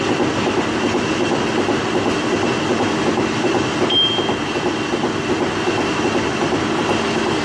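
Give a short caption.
Large horizontal milling machine face-milling a steel plate.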